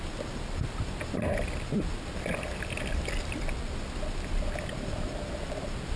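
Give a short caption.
Muffled underwater sound picked up through a camera housing: faint, steady water noise.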